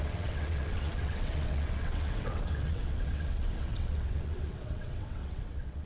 inner yard window, Piazza Cornelia Romana, Trieste, Italy - machine, church bells, spoken words